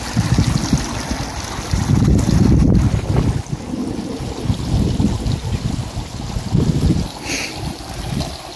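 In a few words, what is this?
fountain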